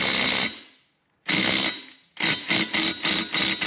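Impact gun hammering as it drives a C-clamp ball joint press, pressing a new splined wheel stud into the hub until it seats. One sustained run stops about half a second in, then comes a short burst, then a string of quick bursts to the end.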